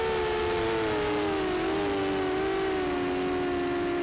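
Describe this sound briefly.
Brushless motors and propellers of a 250-size FPV quadcopter (Sunnysky 2204 2300 kV motors, Gemfan 6045 props), heard from the camera on board. They make a loud, continuous buzzing whine that rises and falls with the throttle.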